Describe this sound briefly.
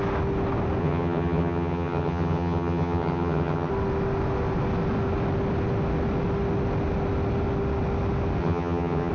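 Inline-four 1000cc sportbike riding at a steady speed, its engine holding one constant note under a thick rush of wind and road noise.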